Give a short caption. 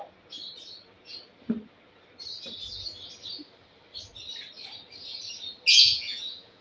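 Lovebirds chirping.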